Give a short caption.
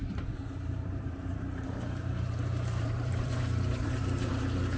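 Westerbeke 7.2 kW gasoline generator running at a steady 3,600 rpm, a constant low drone.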